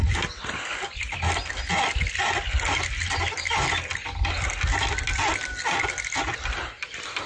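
Animal calls repeated in a quick, even rhythm, about three a second.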